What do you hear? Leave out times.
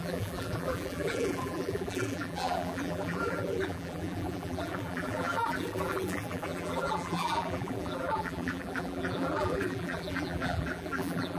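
Birds calling on and off: short honking and cooing notes scattered throughout.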